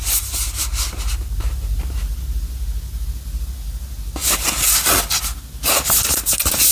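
A cardboard product box handled and turned over in the hands, its surfaces scraping and rustling briefly at the start and again in a run of rustles from about halfway to near the end, over a low rumble.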